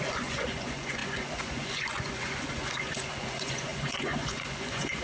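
Rubber-gloved hands squeezing and massaging a silk scarf under thick indigo dye liquid in a large ceramic vat: faint, irregular wet squelches, small sloshes and drips.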